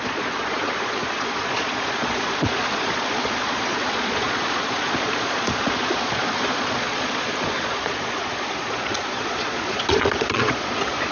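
Mountain stream flowing, a steady rush of water. About ten seconds in, a short cluster of sharp clicks and knocks stands out above it.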